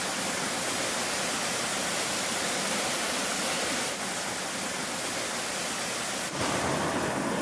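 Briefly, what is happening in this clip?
Small waterfall cascading over rock into a pool, a steady rush of falling water heard up close.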